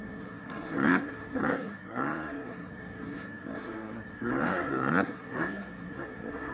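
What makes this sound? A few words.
dirt bike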